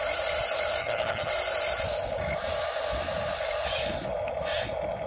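Huina 1593 remote-control excavator's electric motors and gearing whining steadily as the boom and bucket move, with a rasping mechanical noise that changes about halfway through and stops shortly before the end.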